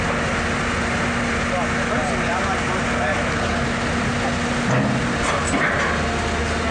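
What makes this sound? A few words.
excavator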